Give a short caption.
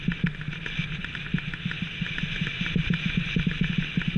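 Rockrider 520 mountain bike rattling and clattering over a rough gravel and dirt track at speed, as a dense run of irregular knocks over a low rumble.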